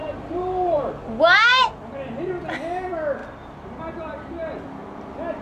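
Muffled voices talking through a closed glass door, the words unclear, with one louder, higher-pitched call about one and a half seconds in.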